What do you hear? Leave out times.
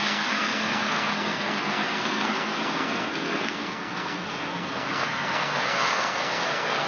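A pack of street stock cars racing on a dirt oval, many engines running together in a steady roar.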